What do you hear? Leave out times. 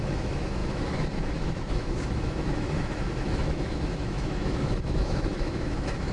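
Hurricane-force wind and driving rain of a Category 3 hurricane's eyewall blowing steadily, a continuous train-like roar.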